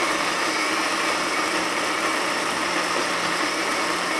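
Philips countertop blender running steadily, pureeing a thick orange-red mixture.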